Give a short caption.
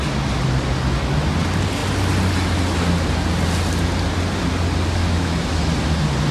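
Ferry engine running with a steady low drone, over wind and harbour water noise.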